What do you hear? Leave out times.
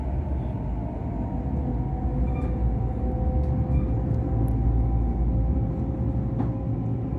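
Sydney Trains Waratah A set running, heard from inside the carriage.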